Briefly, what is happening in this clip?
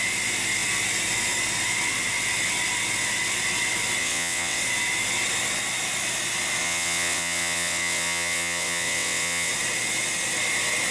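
2x72 belt grinder rough-grinding a forged steel blade made from a Heller file: a steady, unbroken grinding hiss with a high whine running under it as the steel is held to the belt.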